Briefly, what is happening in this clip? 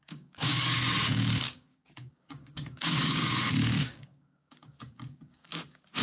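Cordless impact driver running down the crankcase bolts of a Yamaha YFZ450R engine one after another.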